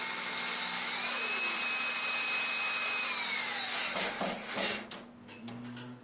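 Ryobi cordless drill-driver spinning a screwdriver bit on a 3-foot extension, driving a screw. Its motor whine rises in pitch about one and a half seconds in, drops back, and stops about four seconds in, followed by a few sharp clicks.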